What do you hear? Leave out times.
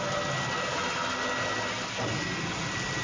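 Electric hair clippers running with a steady hum as they cut short hair.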